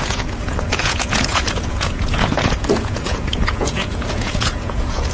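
Thin plastic wrapper crinkling and crackling as it is peeled open and handled around a piece of cake, in irregular sharp clicks and rustles.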